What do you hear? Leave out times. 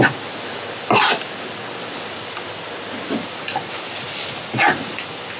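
Irregular knocks and taps of a knife and fish pieces on a plastic cutting board as a sea raven (scorpion fish) is cut up and gutted, over a steady low background noise.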